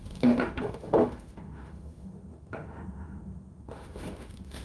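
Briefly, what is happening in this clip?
Cardboard box flaps and plastic packaging being handled as an action-camera accessory box is opened and a plastic handlebar mount taken out: irregular crinkling and rustling, with scattered sharp clicks and knocks on a wooden tabletop.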